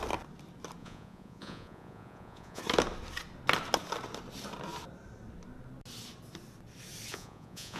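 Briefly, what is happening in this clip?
Cardboard camera box and paper booklets being handled: rustling, sliding and soft knocks in irregular bursts with short pauses between.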